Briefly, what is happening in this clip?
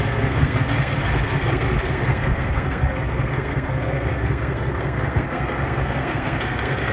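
2007 International 9400i semi-truck's diesel engine idling steadily.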